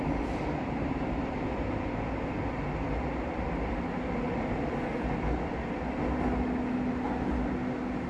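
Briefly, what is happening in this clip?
Cologne light-rail car running on its tracks, with steady rumble and a low motor hum.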